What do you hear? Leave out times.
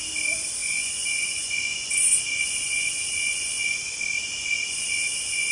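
Insects chirping steadily.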